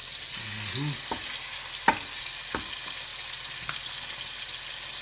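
Salmon pieces sizzling in olive oil and butter in a stainless steel skillet, a steady high hiss. A few sharp clicks sound over it, the loudest about two seconds in.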